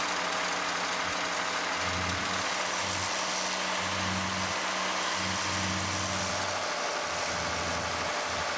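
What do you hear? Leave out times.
Truck-mounted exploration drill rig running: a steady engine drone with an even hiss over it.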